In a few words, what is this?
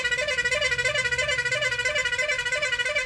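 vehicle horn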